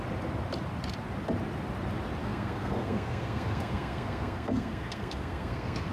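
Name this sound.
rooster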